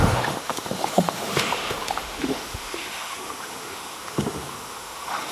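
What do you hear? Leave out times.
Canoe being paddled on a river: faint, irregular paddle splashes and swishes with an occasional light knock.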